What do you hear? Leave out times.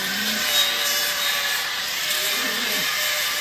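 Angle grinder with a hoof-trimming disc running steadily and grinding down a cow's hoof horn, a continuous whine over a rasping scrape.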